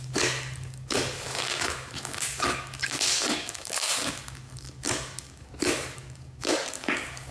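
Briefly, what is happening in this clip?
Hands squeezing, pressing and stretching a thick mass of glitter slime: irregular sticky crackles and pops as trapped air bursts out, with a few louder pops. A faint steady hum runs underneath.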